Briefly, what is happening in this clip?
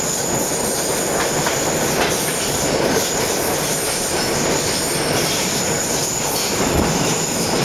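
Ride noise inside a moving Hershey electric railway carriage.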